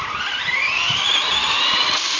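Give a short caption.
Electric motor of a radio-controlled car whining, rising and falling in pitch again and again as the throttle is worked, over a steady hiss.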